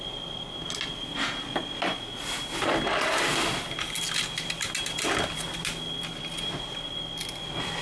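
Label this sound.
handling noise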